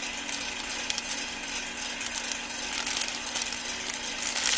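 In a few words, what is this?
plastic bag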